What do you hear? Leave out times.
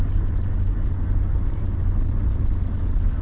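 Car cabin noise while driving on a highway.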